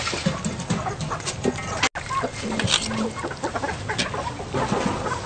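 Chickens clucking in short calls, with a few soft clicks and water sounds. The sound cuts out briefly a little over one and a half seconds in.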